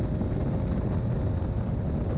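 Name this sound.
motorcycle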